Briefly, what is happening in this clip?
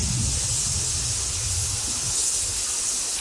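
Waterfall's rushing water heard as a steady, even hiss.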